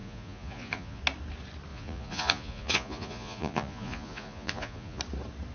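A square sheet of origami paper being folded and creased by hand: scattered faint, crisp crackles and ticks, the sharpest few falling around the middle.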